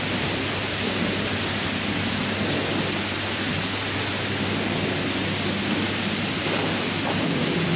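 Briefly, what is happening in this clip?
A steady, even rushing noise with no clear pitch, with a couple of faint knocks.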